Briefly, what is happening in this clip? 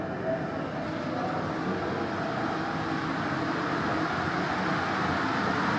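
Santiago Metro NS16 metro train pulling away from a station, heard from inside the driver's cab. Its running noise builds steadily as it picks up speed.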